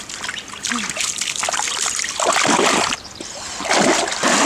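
Water splashing and sloshing as a dog wades through a shallow creek, in uneven bursts, the loudest about two and a half seconds in and again near the end.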